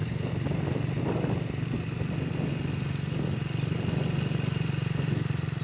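Small motorcycle engine running steadily at low speed while being ridden.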